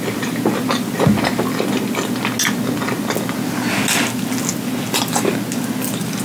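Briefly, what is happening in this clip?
Close-up chewing of saucy rotisserie chicken.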